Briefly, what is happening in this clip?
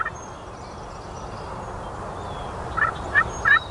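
Turkey call sounding hen yelps, very loud and close.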